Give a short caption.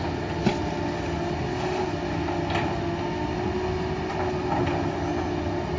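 Doosan crawler excavator's diesel engine running steadily, its pitch wavering as the hydraulics work, with rocks and gravel crashing into a steel tipper-truck bed several times as the bucket is dumped.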